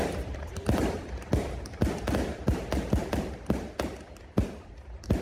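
Aerial fireworks bursting in a rapid, uneven barrage, about two or three sharp bangs a second, each trailing off in a short echo.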